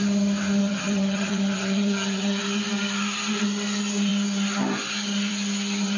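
Power tool motor running steadily with a constant hum, with a slight dip about four and a half seconds in.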